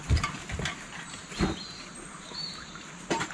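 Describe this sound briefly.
Footsteps of a person and a dog on creek stones and dry leaf litter.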